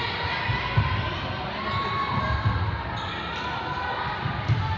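Echoing gymnasium sound of a volleyball match: voices and chatter from players and spectators, with a few sharp thuds of the volleyball being hit, about a second in and again near the end.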